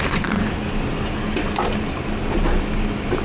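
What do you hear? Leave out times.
A dozen or so scattered light clicks and small handling noises while a man drinks from a plastic water bottle, with no speech.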